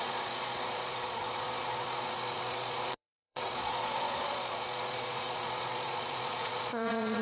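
Steady whirring of a small motor with a faint high whine, cut off briefly a little after two and a half seconds in. Near the end a sudden loud held tone with several overtones starts and carries on.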